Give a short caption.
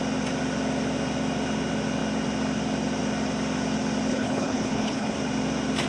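Kubota compact tractor's diesel engine running steadily with the backhoe attached.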